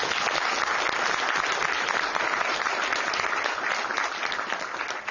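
Audience applauding: many hands clapping together, starting all at once and beginning to fade near the end.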